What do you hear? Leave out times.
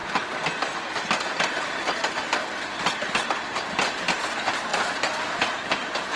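Narrow-gauge passenger coaches rolling slowly past, their steel wheels making a dense, irregular run of sharp clicks and clanks over the rail joints.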